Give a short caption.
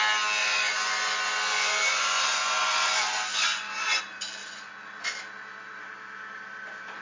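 Proxxon miniature table saw running.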